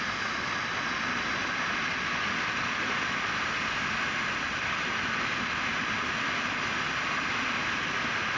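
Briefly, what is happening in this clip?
Butane gas hissing steadily as it is pushed from a canister through the filler valve into the gas tank of a Roundhouse Fowler live steam locomotive.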